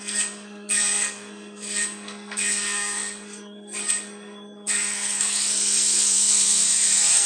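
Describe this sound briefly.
Handheld power tool working wood.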